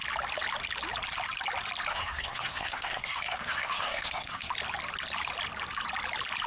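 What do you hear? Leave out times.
Small stream cascading over mossy rocks into a pool: a steady splashing, trickling rush of water.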